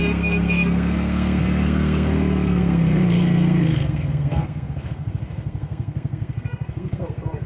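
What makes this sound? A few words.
truck engine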